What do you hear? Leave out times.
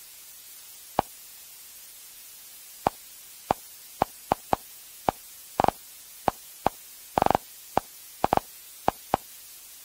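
Google TV interface navigation sounds on a Chromecast: short clicks, one each time the highlight moves between menu tiles.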